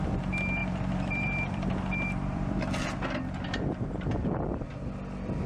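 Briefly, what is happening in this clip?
A 2006 IHI 35N mini excavator's Isuzu three-cylinder diesel running steadily as the machine works, with a few sharp knocks.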